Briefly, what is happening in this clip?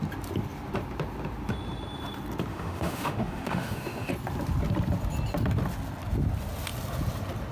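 Large Pioneer Fairy XD spinning reel being handled.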